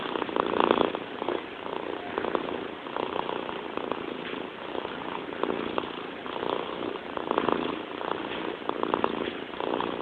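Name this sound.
cat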